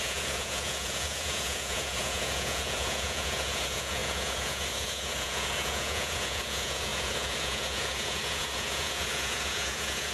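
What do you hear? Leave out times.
Diesel locomotive engine idling steadily while it is turned on a turntable.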